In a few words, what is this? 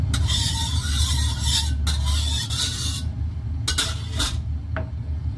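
wok spatula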